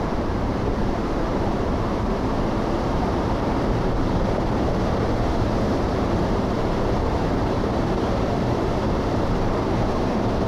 New Paces Ferry Rd NW, Atlanta, GA, USA - In The Middle Of Town
The middle of Vinings, Georgia. The recorder was set down on the sidewalk to capture the general ambiance of the area. The sound of traffic is quite prominent, and cars can be heard driving in close proximity to the recorder. A few sounds can be heard from the nearby shops, including a work team cleaning gutters in the distance. A few people also passed by the recorder on foot. Captured with the Tascam dr-100mkiii.
Georgia, United States of America